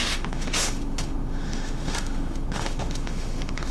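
A sharp knife blade slicing through a sheet of paper in a sharpness test: several short, crisp rasps with paper rustling between them.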